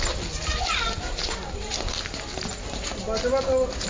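Footsteps on packed earth, with faint voices in the background and a short voice-like sound near the end.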